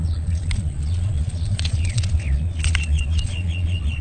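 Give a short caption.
Farmyard ambience: chickens clucking and small birds chirping now and then over a steady low rumble.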